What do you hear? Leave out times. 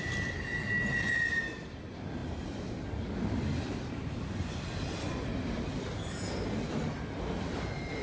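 Double-stack intermodal container cars rolling past at close range: a steady, loud noise of steel wheels on rail, with several brief high-pitched wheel squeals.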